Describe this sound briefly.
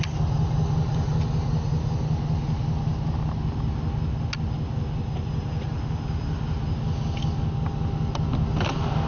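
The Ford E-350's 5.4-litre V8 idling with a low, steady rumble, with a few light clicks.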